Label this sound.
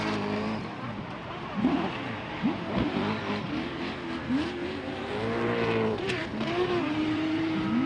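drift car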